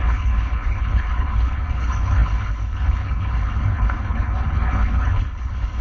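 Steady low wind rumble buffeting the microphone on a moving mountain bike, with rolling noise from the bike on the dirt trail.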